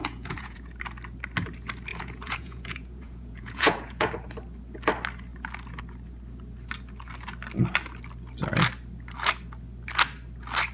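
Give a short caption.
3D-printed plastic eNABLE Phoenix v2 prosthetic hand being handled.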